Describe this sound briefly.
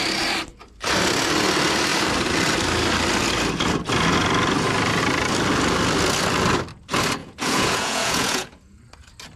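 Compact cordless reciprocating saw cutting into the coil of a mini-split indoor unit. It runs in spells.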